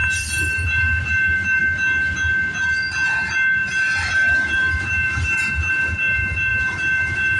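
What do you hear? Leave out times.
Freight train's covered hoppers and tank cars rolling past: a steady low rumble with the clatter of wheels over the rails. Over it runs a steady high ringing from the crossing's warning bell.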